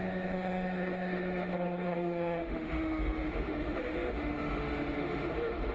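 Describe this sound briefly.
1965 Lotus Cortina Mk1's twin-cam four-cylinder race engine heard from inside the stripped cabin at racing speed. Its pitch climbs through the revs and drops sharply again and again as the gears change and the car brakes for corners.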